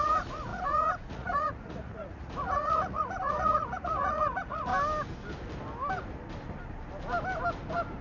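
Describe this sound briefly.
A flock of Canada geese honking, many short calls overlapping in quick succession.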